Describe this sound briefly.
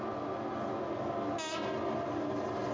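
Diesel locomotive approaching under power, its engine working hard and growing steadily louder as it nears.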